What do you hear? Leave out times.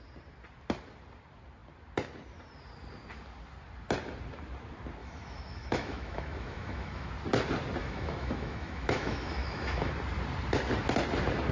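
Aerial fireworks bursting.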